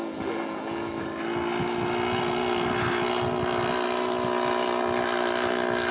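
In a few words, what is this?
model aircraft engine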